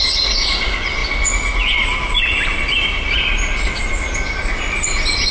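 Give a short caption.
Many small songbirds chirping and twittering together, short high calls overlapping continuously.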